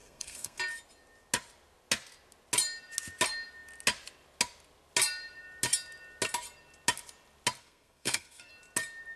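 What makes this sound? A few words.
spade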